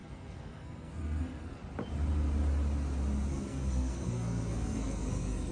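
A motor vehicle's engine driving close by: a low rumble swells about a second in and stays loud, its engine note shifting as it pulls through the street traffic. There is a sharp click about two seconds in.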